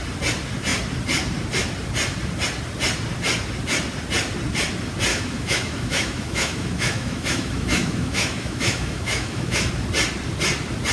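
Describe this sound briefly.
Breath of Fire.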